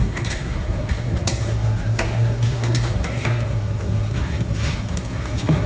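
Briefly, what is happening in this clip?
Scattered light clicks and taps of hands handling plastic body panels and wiring on a side-by-side, over a steady low hum.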